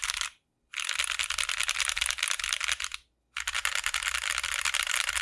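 Keys pressed rapidly on a mechanical keyboard with lubed Gazzew Boba U4T tactile switches (68 g), Cherry profile PBT keycaps and an aluminum plate in a Tofu65 aluminum case. There are three runs of dense clicking, with brief pauses about half a second in and about three seconds in.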